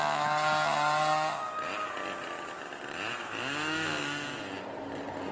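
A chainsaw engine revving. It holds at high speed, drops back about one and a half seconds in, then revs up and down once more.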